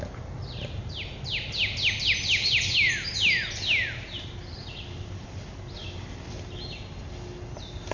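A wild bird singing a run of about a dozen high, down-slurred whistled notes that come quicker in the middle and slow again at the end, followed by a few fainter short chirps. Near the end there is a single sharp click.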